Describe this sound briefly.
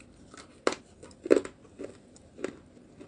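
A person biting and chewing pieces of baked clay pot coated in a soft white clay paste: irregular crisp crunches, with a few much louder bites scattered through.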